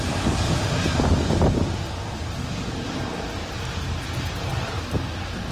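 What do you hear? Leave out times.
Jet airliner's engines rumbling, the sound slowly fading, with wind buffeting the microphone.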